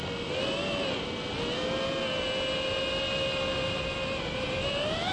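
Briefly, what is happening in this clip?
FPV quadcopter's brushless BotGrinder motors and propellers whining at a steady pitch.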